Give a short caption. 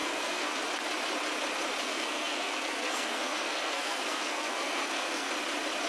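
Heavy construction machinery engine, from the crane or the boom lift, running steadily with a slight swell and fall, with a few faint clicks.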